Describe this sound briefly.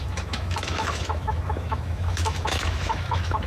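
Chicken clucking.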